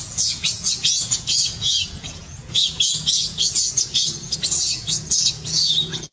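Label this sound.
animal calls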